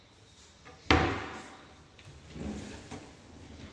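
A kitchen cabinet drawer bangs sharply about a second in, ringing briefly, followed by a few softer knocks.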